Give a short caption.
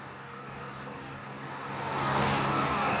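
A vehicle approaching, its noise growing louder.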